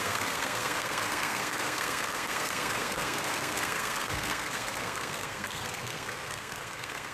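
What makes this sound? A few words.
audience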